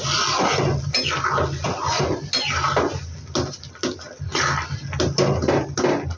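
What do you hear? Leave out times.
Long metal spoon stirring thick chickpea curry in an aluminium kadai, scraping and clinking against the pan again and again.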